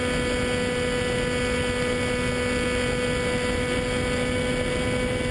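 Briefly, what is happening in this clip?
Electric motor and propeller of a Skywalker 1880 RC plane, heard from on board in flight: a steady whine that holds one pitch throughout, over rushing wind noise.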